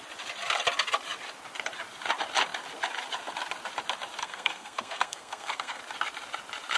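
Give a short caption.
Crinkling, rustling and clicking from hands working camp cooking gear, including the aluminium-foil windscreen around a soda-can stove.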